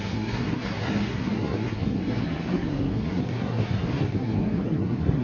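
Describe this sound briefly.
Wind buffeting the microphone over the steady drone of a Carver 504 motor yacht's engines under way, with water rushing past the hull.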